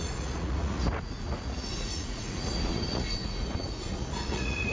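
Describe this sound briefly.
Wheels of a CSX ethanol tank-car train screeching as the cars take a sharp curve: many high squeals that keep changing pitch, over the steady rumble of the wheels on the rails.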